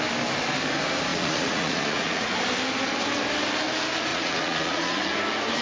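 A pack of World Superbike racing motorcycles passing at full speed, several engines heard at once, their pitches gliding up and down as they go by.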